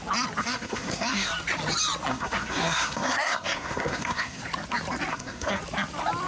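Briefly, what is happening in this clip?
A flock of domestic ducks eating wet mash from plastic trays: a continuous rapid clatter of bills tapping and dabbling in the feed, mixed with frequent quacks and calls.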